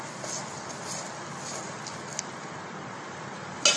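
A spoon stirring flour and water in a stainless steel mixing bowl: a few faint clicks over a steady background hiss, then a louder clatter of the spoon against the bowl at the very end.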